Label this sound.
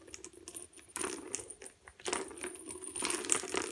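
cat toy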